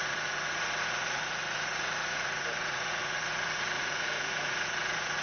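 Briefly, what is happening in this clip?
Heavy fire-truck engine idling steadily, with a constant high-pitched whine over the low drone.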